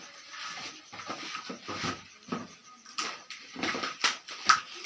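Plastic packaging crinkling and rustling as a parcel is unwrapped by hand, in irregular crackles with a few sharper crackles in the second half.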